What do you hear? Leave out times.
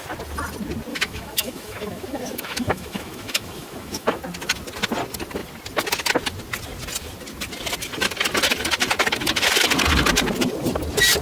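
Sharp clicks and knocks of plastic and metal fuser-unit parts being handled and fitted together as a Ricoh copier fuser is reassembled.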